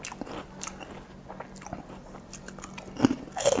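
Close-up crunching and chewing of a kerupuk, an Indonesian fried cracker dipped in sambal, picked up by a clip-on microphone: a run of small crisp crunches, with a couple of louder ones near the end.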